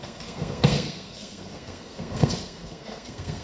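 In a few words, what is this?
body falls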